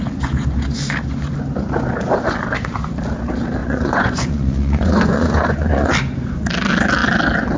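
Pug growling steadily while biting and shaking a plush toy, with scuffing and rustling of the toy against the couch.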